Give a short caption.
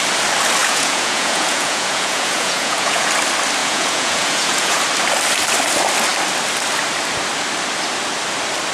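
Shallow river water running over a gravel bed: a steady rushing hiss, with a few brief louder moments.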